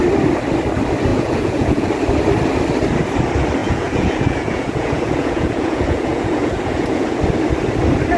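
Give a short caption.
Wind buffeting the microphone at height, over a steady rush of surf breaking on the rocks below. Indistinct voices mix in.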